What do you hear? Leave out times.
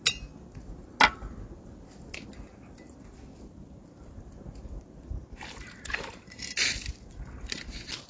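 Pouring into a large cooking pot of hot water on a wood fire.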